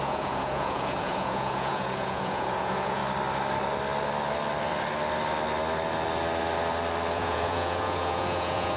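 Small engine of a motorized tricycle running steadily while riding, its pitch wavering a little, with road and wind noise.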